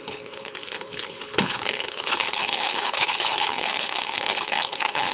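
Staticky hissing, crackling and popping from a Northern Electric telephone's F1 carbon-granule transmitter, heard through an amplifier pickup. It starts faint over a light hum, swells about two seconds in and stays loud. The transmitter is too noisy and needs replacing.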